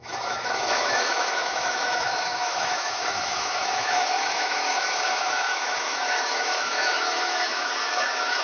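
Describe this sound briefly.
Ryobi cordless reciprocating saw cutting through the steel exhaust pipe ahead of the stock muffler, to remove the old exhaust.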